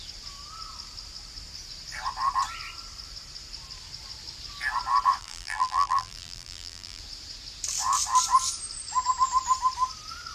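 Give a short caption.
Tropical forest sounds: a steady high insect drone throughout.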